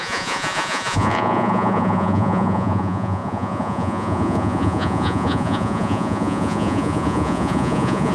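Chevrolet Camaro's engine cold-starting: the starter cranks for about a second, then the engine catches with a sharp rev and settles into a steady fast idle.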